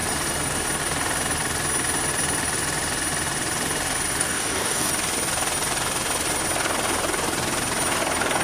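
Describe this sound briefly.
Eurocopter EC120 Colibri's Turbomeca Arrius turboshaft and rotors running, heard from inside the cabin: a dense, steady rotor and engine noise with a thin, steady high turbine whine over it.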